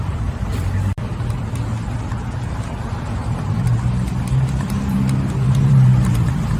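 A motor vehicle's engine running, a low hum that swells about four to six seconds in, with faint light clinks as a metal spoon stirs waffle batter in a plastic cup.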